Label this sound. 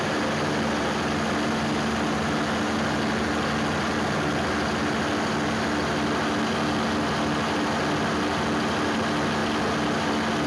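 generator engine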